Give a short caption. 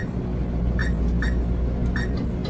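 Steady low mechanical hum of the room's equipment.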